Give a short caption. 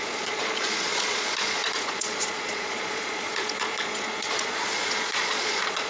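Irregular small clicks and taps of a hand screwdriver driving small screws into the plastic case of an Akai MPK Mini MIDI keyboard, bunched into quick runs at times, over a steady hum.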